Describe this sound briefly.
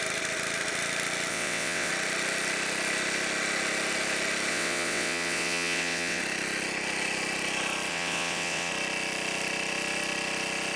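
Vintage 2-horsepower Briggs and Stratton single-cylinder engine running steadily while its carburettor is being adjusted.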